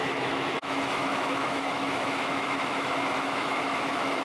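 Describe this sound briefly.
Loud, steady travel noise from moving vehicles: a continuous rush with a held low hum.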